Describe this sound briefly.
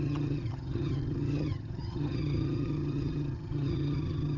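Dirt bike engine running loud and close throughout, its pitch rising and falling as the throttle changes.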